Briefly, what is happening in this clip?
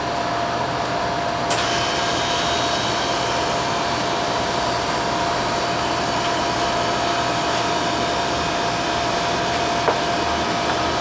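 Steady whir of a running electric fan and kitchen air.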